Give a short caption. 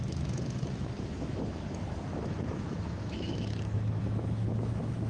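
Steady wind and road noise from a Ford Ranger pickup on the move.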